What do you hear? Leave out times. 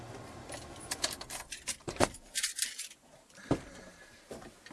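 Cabin noise of a Jeep driving: a steady low rumble at road speed eases as it slows onto a gravel lot, with scattered clicks and rattles.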